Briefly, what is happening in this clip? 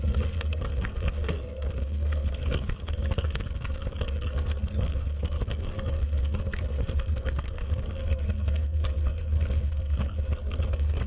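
Mountain bike ridden fast over a bumpy dirt forest track, heard from a camera mounted on the bike: a steady low rumble of wind and vibration on the microphone, with irregular rattling clatter from the bike over the rough ground.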